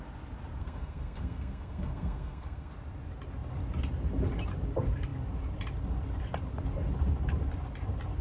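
Passenger sleeping car of a moving train, heard from inside the compartment: a steady low running rumble. From about three and a half seconds in it grows louder, with scattered sharp clicks and creaks from the wheels and carriage.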